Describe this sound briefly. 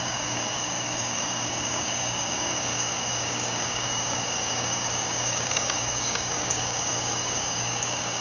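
Insect chorus: a steady high-pitched trill with faint scattered clicks.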